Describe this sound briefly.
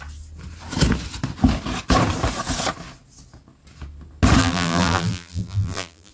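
A cardboard mailer is torn open and handled: irregular bursts of tearing and rustling cardboard.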